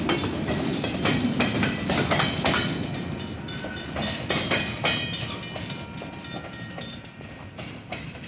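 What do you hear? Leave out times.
Freight train's boxcars rolling past, the wheels clicking and clattering over the rail joints.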